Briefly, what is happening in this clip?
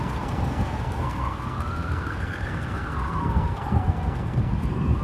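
Emergency vehicle siren sounding a slow wail.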